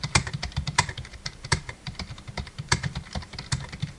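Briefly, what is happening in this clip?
Typing on a computer keyboard.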